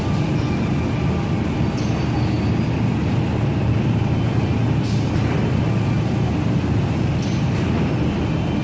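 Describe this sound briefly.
Holztek Z63 multi-spindle cam-lock boring machine and its dust extraction running steadily, with a faint high whine that comes and goes.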